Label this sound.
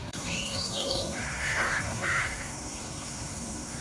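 bird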